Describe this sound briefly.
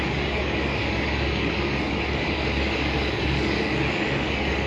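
Boat engine running steadily at cruising speed, a low droning hum under the rush of the churning wake water.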